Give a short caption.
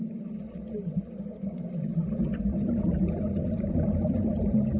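Steady low underwater rumble and hum, swelling and easing in waves, as heard around a scuba diver working on a submerged platform leg.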